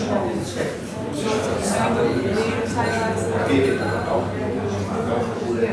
Porto, Taylor's wine factory, tasting room - taylor's tasting room
visitors sitting at tables, tasting porto wine samples. talking to waiters who explain the details about each bottle. tourists of many different countries. sort of high-class atmosphere.